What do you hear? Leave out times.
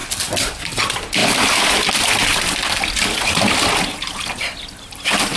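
A dog splashing and sloshing water in a plastic paddling pool, with scattered knocks and scuffs.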